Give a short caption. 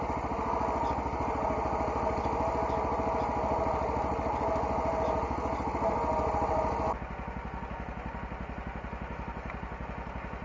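Homemade garden tractor's small engine running hard while pulling a two-bottom plow.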